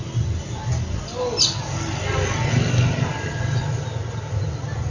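Steady low rumble of a motorcycle underway, with a short high chirp about one and a half seconds in.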